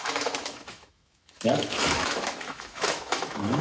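Foil snack bag of cheese balls crinkling as it is held open and tipped, a dense run of small crackles. It is broken by a half-second silence just after a second in. Near the end, small corn puffs rattle out of the bag into a foam tray.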